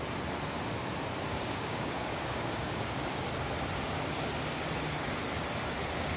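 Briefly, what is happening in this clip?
Several original Lionel standard gauge toy trains running at once on the layout's metal track, making a steady, even rumble of wheels and motors.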